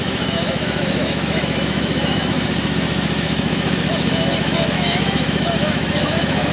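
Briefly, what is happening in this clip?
Indistinct talking among a group of people standing nearby, over a steady low background rumble.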